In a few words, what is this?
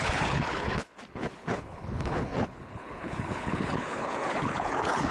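wind and water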